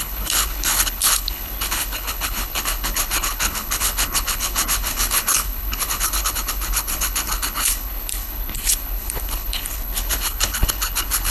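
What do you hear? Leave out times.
Small piece of sandpaper rubbed quickly back and forth over a 3D-printed plastic mask: a dense run of rapid scratchy strokes, with a few sharp clicks.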